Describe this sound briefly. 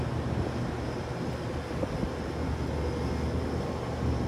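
Liebherr 984 crawler excavator's diesel engine running steadily as the machine works its way onto a lowbed trailer.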